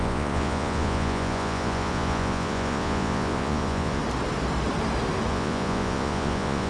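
Steady rumbling background noise on a metro station platform, with no train at the platform. The level stays even throughout.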